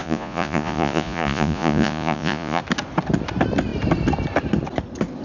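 Footsteps on a paved walkway at a brisk, steady pace, about three sharp taps a second.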